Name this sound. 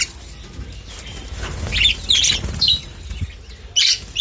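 budgerigar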